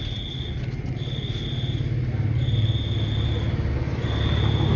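A motor vehicle engine running with a low, pulsing hum that grows steadily louder. Over it, an insect trills in repeated bursts, each about a second long with short gaps between.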